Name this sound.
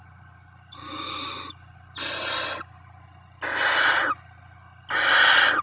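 barn owl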